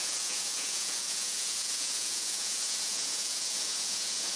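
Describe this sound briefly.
Fiber laser cutting machine cutting thin sheet metal in flying-cut mode: a steady, loud hiss of assist gas at the cutting head.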